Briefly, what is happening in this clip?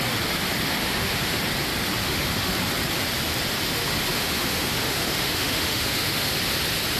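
Manavgat Waterfall, a wide, low cascade on the river: water rushing steadily over the falls, a deep, even rush that does not change.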